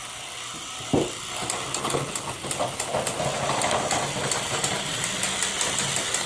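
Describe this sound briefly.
Battery-powered Plarail toy trains running on plastic track: small motors whirring.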